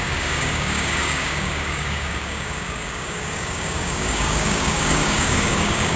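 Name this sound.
background noise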